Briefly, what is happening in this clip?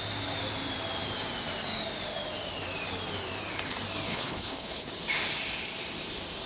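Amsterdam metro train pulling in and braking to a stop.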